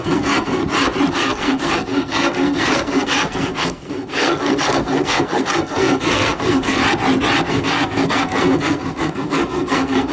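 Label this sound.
rasp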